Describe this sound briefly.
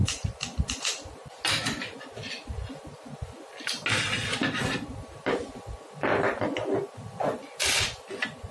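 Scattered light clicks, taps and short scrapes from handling a precision screwdriver and a plastic screwdriver-bit case, to undo the screws of a 2.5-inch laptop hard drive.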